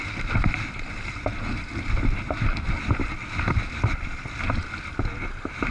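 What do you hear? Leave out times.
Splashing and sloshing in shallow river water from a hooked steelhead thrashing at the surface as it is led in, mixed with wading steps through the water.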